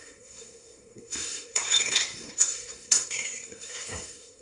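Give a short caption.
Light clinks and clatters on a hard tiled floor as kittens play-fight and chase, coming in short flurries, some with a brief high ring. A faint steady hum runs underneath.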